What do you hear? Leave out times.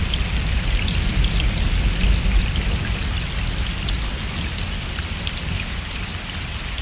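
Gentle rain falling on a lake, with distant thunder rumbling low.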